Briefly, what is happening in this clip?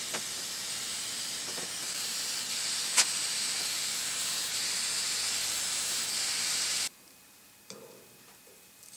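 Small handheld gas torch flame burning with a steady hiss while it heats a soldered cable lug and heat-shrink tubing, broken by two sharp clicks.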